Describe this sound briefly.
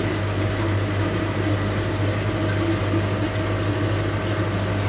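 Steady low hum of an aquarium air pump, with the bubbling of an air-driven sponge filter in the tank.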